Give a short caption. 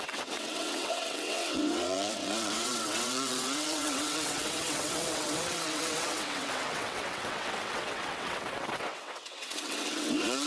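2023 KTM 250 SX-F four-stroke single-cylinder motocross engine, ridden hard. The revs climb and fall repeatedly through gear changes and corners.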